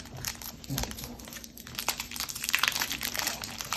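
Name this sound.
foil wrapper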